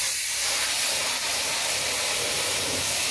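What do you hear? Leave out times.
Pressure-washer jet spraying water onto a car's bodywork and wheel: a loud, steady hiss of spray that rises and falls in strength.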